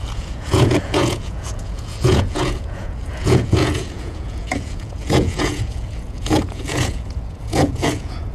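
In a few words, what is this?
knife chopping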